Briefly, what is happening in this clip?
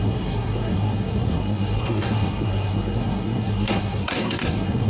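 Steady hum of commercial kitchen ventilation.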